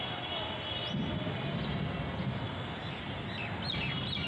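A bird gives a few short, high chirps that fall in pitch, close together near the end, over a steady rumble of outdoor noise. There is a low knock about a second in.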